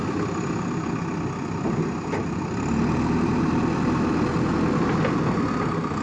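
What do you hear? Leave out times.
JCB 3DX backhoe loader's diesel engine running steadily at close range.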